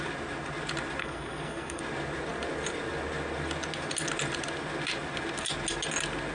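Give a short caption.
Small metallic clicks and clinks of an old surface-mounted door lock being reassembled, its parts handled and fitted into the metal lock case.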